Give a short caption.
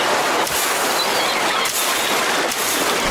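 Ocean surf washing onto a beach, a steady hiss of waves.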